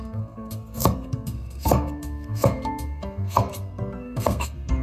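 Chef's knife slicing a white Japanese leek on a wooden cutting board: six sharp knocks of the blade on the board, a little under a second apart.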